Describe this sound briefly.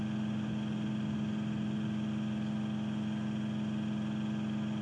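MEDHA electric multiple unit local train running, heard from its open doorway.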